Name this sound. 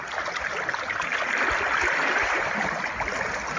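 water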